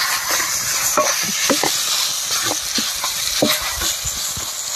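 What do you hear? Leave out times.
Tomatoes, onions and roasted brinjal frying in oil in an earthenware pot, a steady sizzle with scattered scrapes and knocks as a wooden masher mashes and stirs the mixture against the pot.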